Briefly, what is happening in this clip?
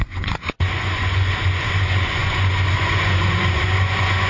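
2012 Chevrolet Corvette convertible driving with the top down: steady wind noise on the microphone over a low engine and road rumble.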